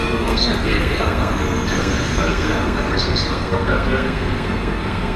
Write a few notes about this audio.
Brussels, Gare Centrale Greve / Strike.